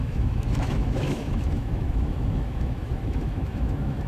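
Steady low rumble of a car's road and engine noise, heard from inside the moving car.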